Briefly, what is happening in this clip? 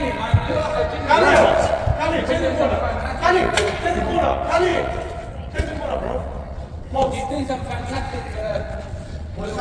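Indoor football game in a large hall: players shout and call to each other, and a handful of sharp thuds of the ball being kicked or striking something ring out.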